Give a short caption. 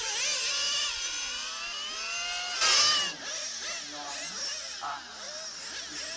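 Several 1:8-scale nitro on-road RC cars racing, their small glow engines screaming at high revs, pitch rising and falling over and over as they accelerate and brake through the corners.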